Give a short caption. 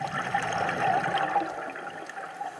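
Scuba diver breathing through a regulator underwater.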